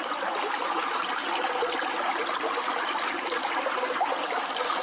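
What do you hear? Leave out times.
Small stream trickling over rocks: a steady rush of running water with many small splashes and drips.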